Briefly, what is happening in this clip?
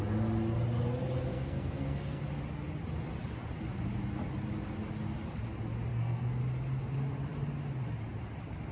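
A vehicle engine humming.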